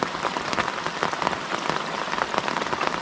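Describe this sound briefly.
Steady rain falling on the surface of a fishing pond, an even hiss dotted with many separate close drop ticks.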